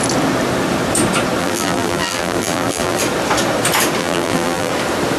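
Steady rain falling outside an open window during a night thunderstorm, with irregular sharp ticks scattered through it.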